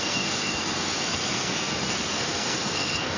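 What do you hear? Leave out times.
Loud, steady rushing machine noise with a thin high whine running through it.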